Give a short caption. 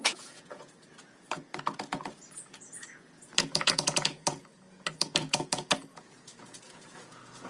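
A series of sharp taps with a short ringing after each one.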